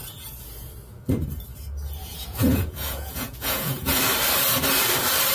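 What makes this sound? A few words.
sandpaper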